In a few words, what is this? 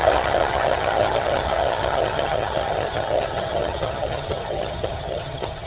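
crackling noise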